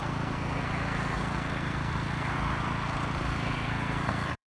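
Small engine running steadily at a constant speed, cutting off abruptly near the end.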